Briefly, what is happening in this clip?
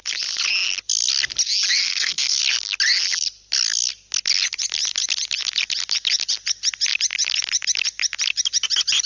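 Swiftlet lure call: a recording of swiftlets twittering in dense, rapid, high chirps with hardly a break. It is the 'suara panggil' (calling sound) played in a swiftlet house to draw the birds in to roost and nest.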